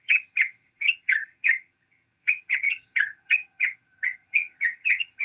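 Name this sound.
bulbul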